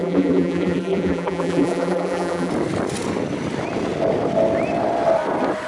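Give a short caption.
Inline skate wheels rolling fast on asphalt as the skaters coast down a slope: a steady rolling hiss, with wind buffeting the microphone.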